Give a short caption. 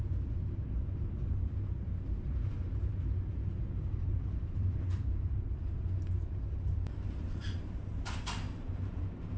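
Interior running noise of a moving Deutsche Bahn passenger train: a steady low rumble with rattling and clicking.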